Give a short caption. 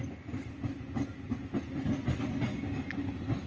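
Diesel-electric multiple unit (DEMU) passenger train passing close by, with a continuous clickety-clack of coach wheels over the rail joints.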